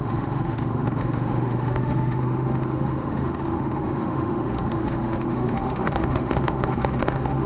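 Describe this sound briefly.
Motorcycle engine running steadily under way, with road noise, heard from the moving bike.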